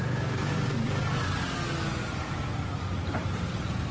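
A road vehicle's engine passing by over a steady traffic hum, its tone falling slowly as it goes. One light click about three seconds in.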